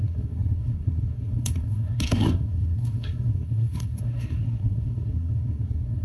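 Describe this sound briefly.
Small craft scissors and a paper sticker being handled: a few short crisp snips, crinkles and clicks.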